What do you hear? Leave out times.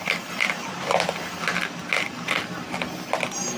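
Dry grey clay being crunched and chewed in the mouth, close to the microphone. The sharp crunches come in bursts, with quieter chewing between them, over a faint steady low hum.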